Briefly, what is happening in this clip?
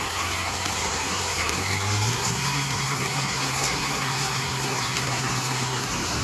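Shallow river flowing over a cobble bed: a steady rush of water.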